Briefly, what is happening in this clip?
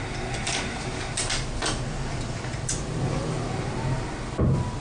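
Makeup items being handled and set down.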